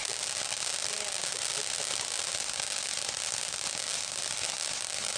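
Black Out ground firework fountain burning: a steady hissing spray of sparks with dense crackling throughout.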